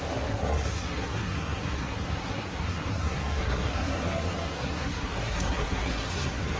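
A steady low rumbling noise with faint, indistinct voices.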